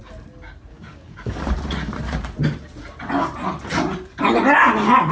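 Two small dogs, a dachshund and a smaller companion, vocalizing in rough bursts as they play-fight. The sound is quiet at first and gets loud from about halfway in.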